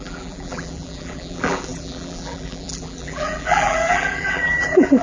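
A rooster crowing once, a call of about a second and a half that starts past the middle, followed by a short sharp sound just before the end.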